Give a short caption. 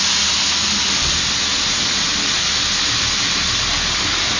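Märklin H0 model trains running on metal M-Track.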